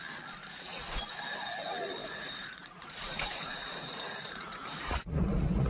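Fishing reel being cranked steadily to bring in a hooked bass, its gears whirring, with a short break about two and a half seconds in. Near the end the sound changes abruptly to a low hum.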